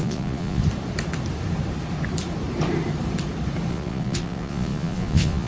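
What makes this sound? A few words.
footsteps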